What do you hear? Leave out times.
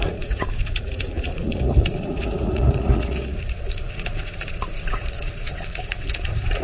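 Muffled underwater water noise heard through a submerged camera.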